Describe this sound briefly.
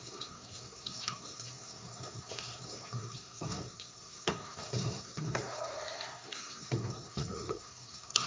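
Steel spoon clinking and scraping against a metal kadai as cooked moong dal is poured into hot tempered oil and stirred.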